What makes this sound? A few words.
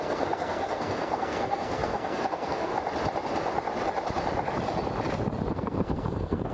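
train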